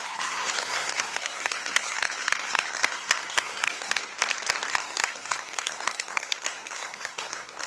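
Audience applauding, many people clapping at once, slowly dying down near the end.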